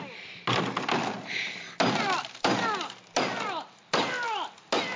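A hammer striking a wrecked iPhone 3GS about ten times as it lies on the plastic floor of a kiddie pool, a sharp blow every half second to second. After most blows comes a short vocal cry that falls in pitch, from the person swinging.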